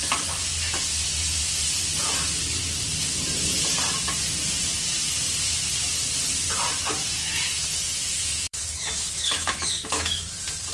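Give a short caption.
Sliced onions sizzling in hot oil in a steel kadhai while being fried toward light brown. A perforated metal spatula stirs them, scraping and knocking against the pan again and again over the steady sizzle.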